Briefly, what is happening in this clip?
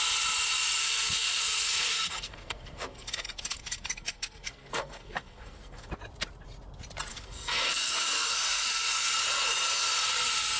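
A handheld power tool running at full speed in two long steady runs.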